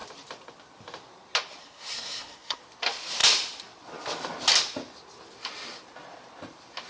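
Irregular clicks, knocks and short scraping rushes as a sewer inspection camera's push cable is fed forward into the drain line, with two sharper knocks near the middle.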